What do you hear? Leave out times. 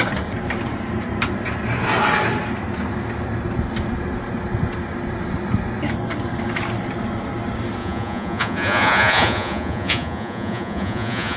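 Oven door and metal baking tray being handled: a handful of sharp clunks and knocks spread through, over a steady fan hum.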